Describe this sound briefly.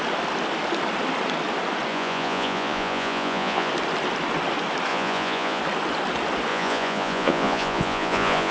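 Shallow, rocky mountain stream running over stones in a steady rush of water.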